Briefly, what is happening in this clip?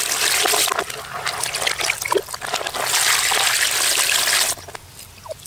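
Water sloshing and trickling in a plastic basin as a live spiny lobster is rinsed by hand.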